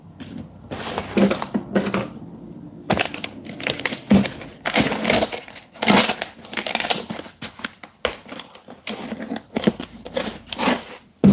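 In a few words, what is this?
plastic wrap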